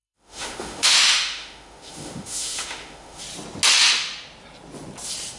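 Bamboo shinai knocking together in two sharp cracks about three seconds apart, each trailing off quickly, with a few lighter taps between. The sound comes from diverting the opponent's shinai by sweeping one's own upward along it (suri ageru).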